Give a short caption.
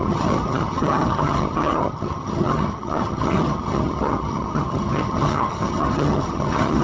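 Pot of soup boiling on the stove: a steady hiss with irregular bubbling knocks and surges.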